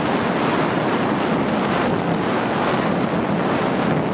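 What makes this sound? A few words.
wind noise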